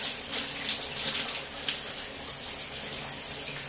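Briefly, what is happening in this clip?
Shower running: a steady spray of water, with uneven splashes as it hits a person standing under it.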